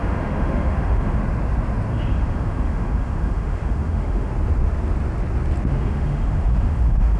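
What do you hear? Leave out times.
Street traffic: a steady low rumble of passing vehicles.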